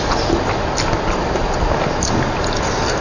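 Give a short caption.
Close-up eating sounds: chewing and small wet mouth clicks on rice noodles in coconut curry.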